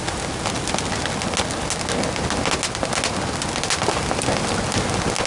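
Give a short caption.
Small tinder fire of old man's beard lichen and dry twigs catching: sharp crackles and pops that come thicker and louder as the kindling takes light.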